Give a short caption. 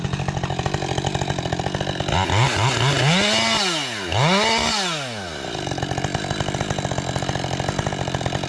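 Husqvarna 550 XP Mark II two-stroke chainsaw running, its throttle blipped repeatedly so the engine note rises and falls in quick arches.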